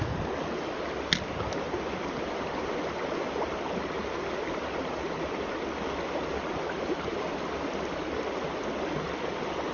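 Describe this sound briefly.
Steady rushing of a fast stream current running over riffles.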